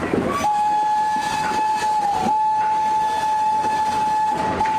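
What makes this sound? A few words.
train whistle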